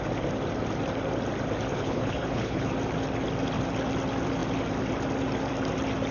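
A small engine running steadily at an even speed, with a constant hum and no change in pitch.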